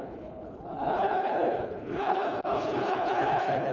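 Football stadium crowd chanting in unison, the chant swelling and falling in phrases a second or two long.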